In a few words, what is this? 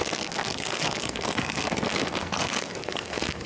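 chip bag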